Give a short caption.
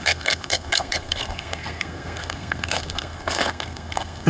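Oyster shells clicking and cracking as they are handled and prised open with a screwdriver.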